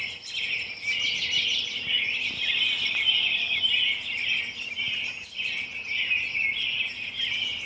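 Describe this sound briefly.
Many birds chirping and chattering at once in a dense, continuous evening pre-roost chorus.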